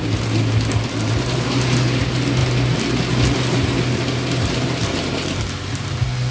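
N-scale model train, a diesel locomotive with passenger coaches, rolling along the track: an even rolling hiss with fine clicking from the small wheels on the rails over a steady low hum, easing off near the end.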